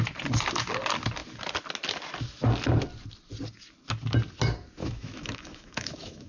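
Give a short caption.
Handling noise on a workbench: a crinkly plastic-covered sheet rustling as gloved hands move parts about, with a few knocks as items are set down and the long cardboard camshaft box is picked up.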